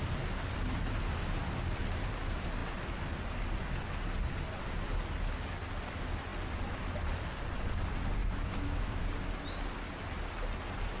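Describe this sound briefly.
Steady heavy rain with thunder.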